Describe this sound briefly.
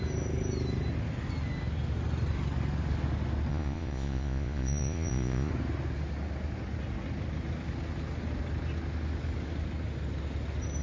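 Street traffic of motorbikes and cars, heard from among it.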